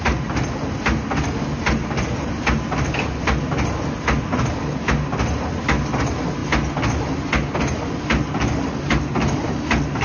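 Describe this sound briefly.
Arvor GGL 128 automatic welding machine running: a steady mechanical drone with a rapid, even clacking from its chain conveyor.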